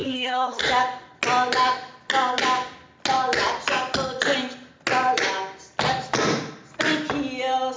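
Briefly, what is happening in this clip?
Metal taps on tap shoes striking a hard floor in a fast, continuous rhythm of the Buffalo time step: spanks, heels, steps, falling laps and shuffle-changes, each click ringing briefly.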